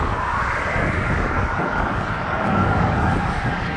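Steady low rumble of wind on the microphone mixed with traffic noise from the bridge roadway.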